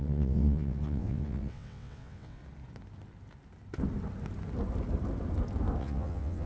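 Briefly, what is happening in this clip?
Heavy rain pouring down during a thunderstorm.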